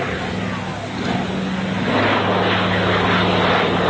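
A PBY Catalina's two Pratt & Whitney R-1830 Twin Wasp radial engines and propellers droning steadily in a low flypast, growing louder about a second in as the aircraft comes close.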